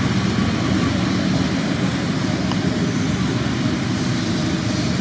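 Steady low outdoor background rumble with a faint, thin, high steady whine over it. A couple of short high chirps come near the end.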